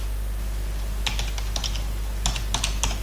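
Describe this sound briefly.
Computer keyboard typing.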